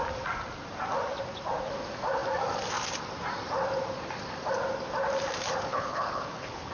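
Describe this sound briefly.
An animal calling over and over, with a few sharp rustles.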